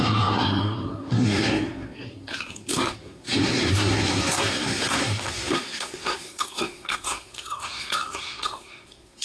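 Someone biting and chewing Doritos tortilla chips close to the microphone: a loud crunch at the start, then irregular sharp crunches that thin out and stop about a second before the end.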